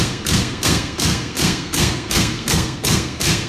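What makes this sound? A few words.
Van de Graaff generator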